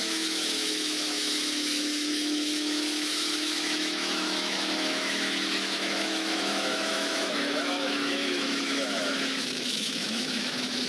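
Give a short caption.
A drag-racing car's engine at full throttle on a pass.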